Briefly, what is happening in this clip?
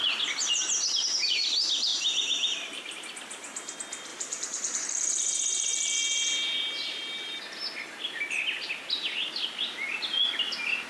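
A chorus of many songbirds singing and chirping, with quick trills and high whistles overlapping and swelling and fading in waves.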